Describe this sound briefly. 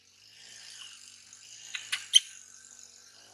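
Water splashing and trickling in a steel basin as a baby macaque is washed by hand, with faint short cries and squeaks from the monkey. A few sharp clicks.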